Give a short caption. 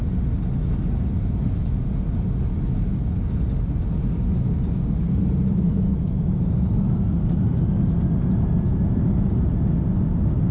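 Airbus A330-200's Pratt & Whitney PW4000 engines heard through the cabin window while taxiing: a steady low rumble.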